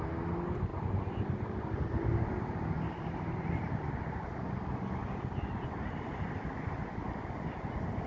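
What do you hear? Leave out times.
Steady road-traffic rumble with wind noise on the microphone.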